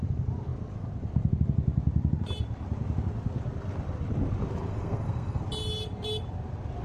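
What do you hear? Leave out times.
Heavy street traffic of auto-rickshaws and motorbikes running close by.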